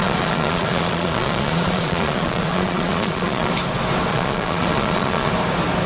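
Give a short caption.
Scania DS9 9-litre six-cylinder turbo diesel, rear-mounted, running steadily under way, heard from inside the bus cabin with road noise. The engine note shifts in pitch a few times as the bus changes speed.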